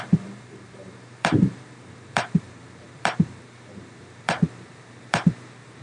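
Computer mouse button clicking, eight sharp clicks at roughly one a second, each a quick press-and-release pair.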